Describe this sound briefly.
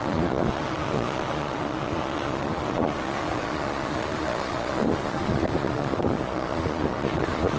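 Steady drone of a passenger river motor ship under way, with wind rushing over the microphone and several short gusts buffeting it.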